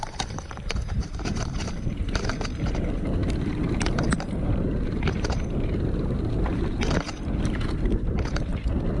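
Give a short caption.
Wind buffeting the microphone of a camera on a mountain bike speeding downhill, with the bike clicking and rattling over bumps on a dirt trail.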